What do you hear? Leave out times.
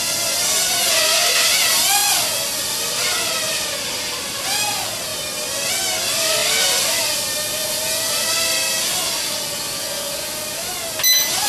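Bayangtoys X9 micro quadcopter's motors and propellers whining in flight, the pitch wavering up and down as the throttle changes.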